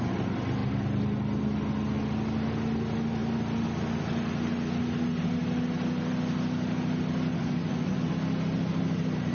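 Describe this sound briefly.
Tow boat's engine running steadily at speed, heard from on board.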